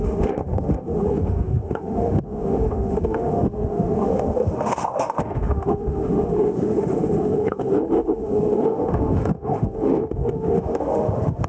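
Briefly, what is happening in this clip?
River water gurgling and washing, heard muffled through a submerged camera, with frequent short knocks throughout.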